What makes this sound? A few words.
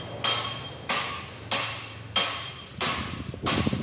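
hammer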